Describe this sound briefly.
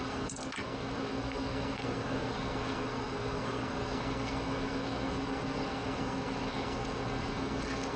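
Steady mechanical hum of equipment in a room.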